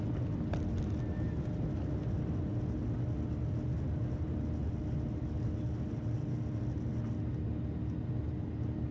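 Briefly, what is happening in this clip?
Jet airliner's engines at takeoff power, heard from inside the cabin during the takeoff roll and climb-out. The noise is loud and steady.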